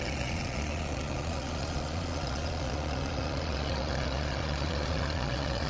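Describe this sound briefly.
Tractor diesel engine running steadily under load, driving a National wheat thresher, with the thresher's drum and fan whirring and hissing as wheat straw is fed through.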